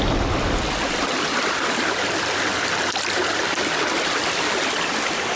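Shallow, rocky stream riffle running steadily close by, a continuous rush of water. A brief knock about three seconds in and a fainter one just after.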